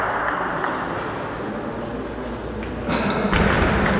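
A few light, sharp clicks of a table tennis ball, about half a second apart, while the applause from the last point fades away in a large echoing hall.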